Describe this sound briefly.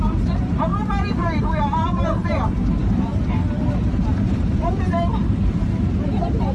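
Loud, steady low roar with a constant low hum inside the cabin of a Boeing 737-700 airliner in flight after one of its engines exploded, with raised voices calling out over it.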